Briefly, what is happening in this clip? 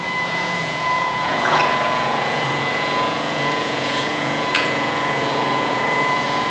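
Electric drive motor of a radio-controlled Pro Boat Harbor Tug running with a steady whine.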